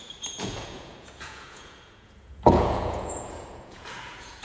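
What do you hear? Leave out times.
Real tennis rally: the hard ball is struck by rackets and rebounds off the court's walls and floor. This gives a series of sharp knocks that echo through the hall.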